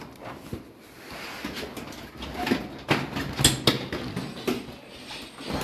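Plastic strip curtain rustling and slapping as someone pushes through it, with a run of irregular knocks and clatters.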